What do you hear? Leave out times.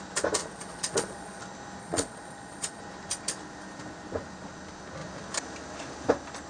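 Sharp clicks and clacks of cargo tie-down straps and their buckles as crates are strapped down in an aircraft's cargo hold.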